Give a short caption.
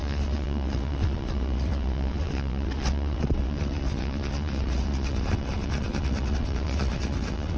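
A soft fan brush lightly sweeping and rubbing over gold leaf on canvas, over a steady low background rumble.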